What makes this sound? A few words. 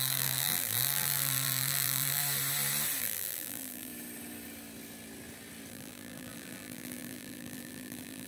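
engine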